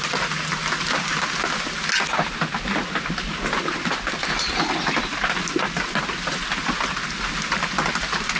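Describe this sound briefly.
Steady hiss of rain with many scattered sharp clicks and ticks over it.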